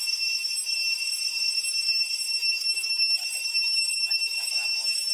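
A steady, high-pitched insect drone from the trees, holding the same pitch throughout, with faint voices in the background about two and a half to four and a half seconds in.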